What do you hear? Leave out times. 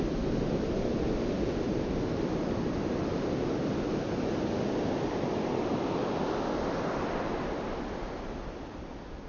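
Rough surf.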